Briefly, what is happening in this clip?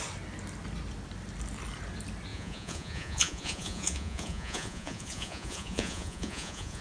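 Eating rice and curry by hand: fingers mixing wet food on a steel plate, and chewing. It is heard as scattered short clicks and smacks, a few sharper than the rest, over a steady low hum.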